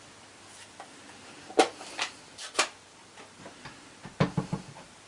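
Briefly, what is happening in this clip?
Light plastic clicks and taps of stamping supplies being handled and set down on a stamping platform's acrylic lid.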